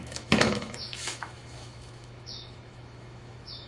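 A few knocks and rustles of card-stock pieces being set down on the work surface in the first second or so, then a bird chirping outside: two short high chirps, each falling in pitch.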